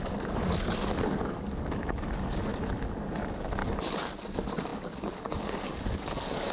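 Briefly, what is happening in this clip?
Wind buffeting the camera microphone as a mountain bike rolls downhill over rough, rocky ground, with many small knocks and rattles.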